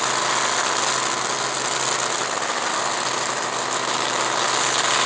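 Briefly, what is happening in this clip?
Supercharged V8 of a Top Fuel dragster firing up.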